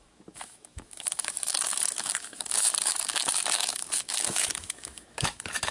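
Foil wrapper of a trading-card pack crinkling and tearing as gloved hands handle and open it, a dense run of crackling rustles that starts about half a second in.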